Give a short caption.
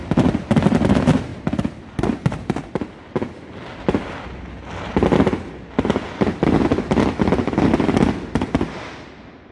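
Fireworks finale.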